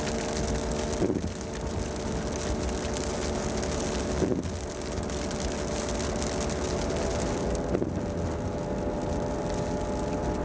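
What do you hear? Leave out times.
Car cabin noise while driving.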